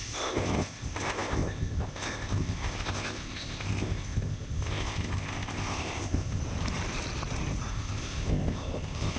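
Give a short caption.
Downhill mountain bike riding fast over a dirt trail: wind rushing over the action-camera microphone, with tyre noise and scattered knocks from the bike over bumps.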